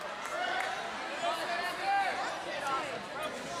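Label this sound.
crowd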